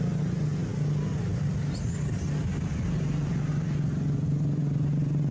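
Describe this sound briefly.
A steady low engine-like hum over background noise.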